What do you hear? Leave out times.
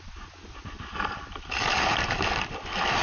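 Rattling, clicking and scraping of a harness-mounted action camera and paraglider harness during a tandem landing, over steady rushing noise.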